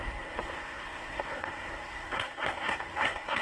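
Airsoft rifle firing single shots: a few faint clicks, then about six sharp shots in quick succession, roughly three a second, starting about two and a half seconds in.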